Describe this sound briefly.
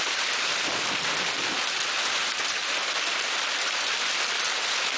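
Monsoon hailstorm: hail and heavy rain pelting down, a loud, steady, dense hiss that does not let up.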